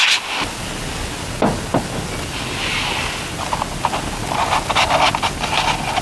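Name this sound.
kitchen sounds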